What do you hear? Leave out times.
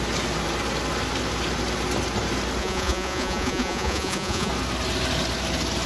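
Heavy engines of a concrete mixer truck and a concrete pump running steadily while wet concrete is discharged down the mixer's chute into the pump hopper.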